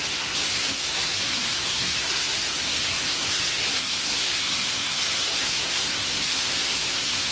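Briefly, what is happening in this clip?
Light rain falling steadily: an even, unbroken hiss.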